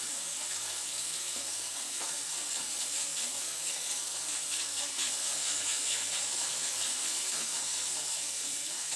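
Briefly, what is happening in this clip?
Tap water running steadily into a bathtub.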